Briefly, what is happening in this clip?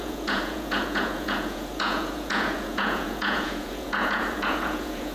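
Chalk writing on a chalkboard.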